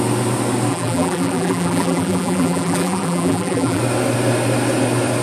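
Steady hum and whir of a running electric motor or fan, with one faint click about three seconds in.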